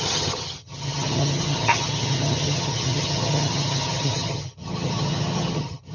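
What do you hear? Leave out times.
Kitchen cooking noise in a string of short clips, each a steady hiss broken off by a sudden cut, with a few light clicks.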